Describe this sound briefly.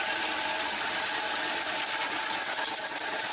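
Rose Mfg. 20-inch Rociprolap vibrating flat lap running with a load of rock specimens in grit slurry.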